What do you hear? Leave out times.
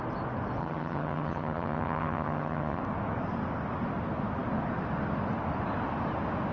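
Jet engines of a distant easyJet Airbus A320-family airliner running as it taxis onto the runway and lines up, heard as a steady, even rush of noise that barely changes in level.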